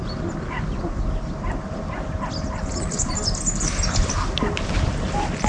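Podenco hunting dogs yipping, with one sharper yelp near the end, over steady low background noise.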